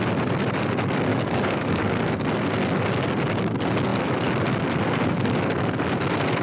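Wind rushing over the microphone from a moving vehicle, a loud steady rush mixed with road noise.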